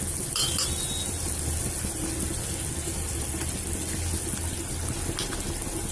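Water at a rolling boil in a steel pot, a faint steady bubbling. Three short sharp sounds break it: two within the first second and one about five seconds in.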